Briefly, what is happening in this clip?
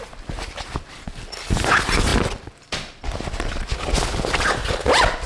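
Crinkly X-Pac laminate side bag being handled: stiff fabric rustling and crinkling as hands open it and reach into the main compartment, with a few louder bursts of handling noise.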